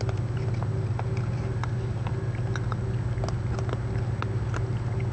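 Raccoons eating cereal from a plastic tub of water: scattered small sharp clicks and crunches, the two loudest about halfway and three quarters through, over a steady low hum.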